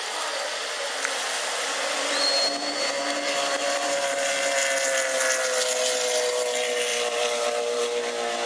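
Racing powerboat engine running at speed as the boat passes, its pitch sliding slowly down and then dropping more steeply as it goes by.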